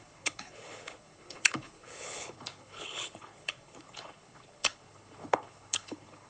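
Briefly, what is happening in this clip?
Two people eating rice and fish curry with their hands: close chewing and wet mouth smacks.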